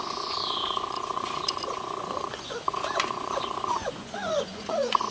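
A steady, finely pulsed trill comes in long stretches, stopping and restarting twice. In the gaps there are short rising and falling squeaky whines from young puppies, and a high chirp near the start.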